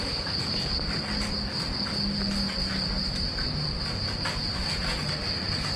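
Steady, unbroken high-pitched trill of crickets, over a low hum.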